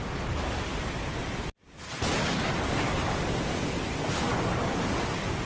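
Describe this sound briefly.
Heavy rain falling in a dense, steady rush, with occasional deep rumbles of thunder.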